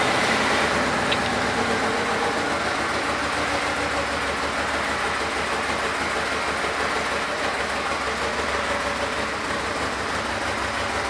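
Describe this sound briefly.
Yamaha Royal Star Venture's 1294 cc V-four engine running steadily at idle.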